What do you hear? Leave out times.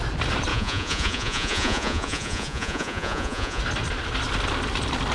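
Wind buffeting a helmet camera's microphone as a mountain bike rides down a gravel jump line, with tyres crunching over loose stones and many short rattles and knocks from the bike.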